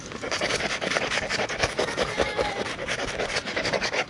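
Rapid, repeated scraping of a paper lottery scratch ticket with a small red scraper, rubbing off the scratch-off coating in many quick short strokes.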